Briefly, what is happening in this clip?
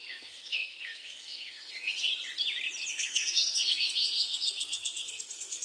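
Birds chirping and singing, a dense run of short, quick high calls and trills.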